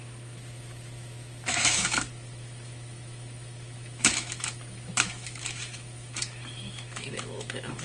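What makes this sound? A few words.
room hum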